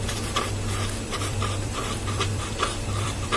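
Felt-tip marker writing on a white sheet: faint short scratchy strokes, about two or three a second, over a steady low hum.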